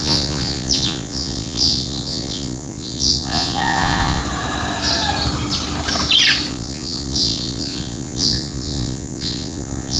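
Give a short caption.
Caged lovebirds chirping in short high notes.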